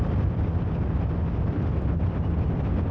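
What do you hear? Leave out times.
Motorcycle engine running steadily under way, with wind and road noise over the microphone.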